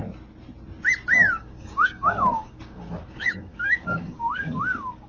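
A pet cockatiel and a person trading whistles. There are four pairs of rising-and-falling two-note whistles, each pair about half a second long, and the pairs alternate between a higher and a lower pitch.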